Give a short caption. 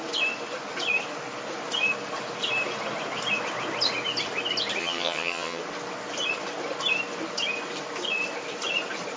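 Small songbird singing.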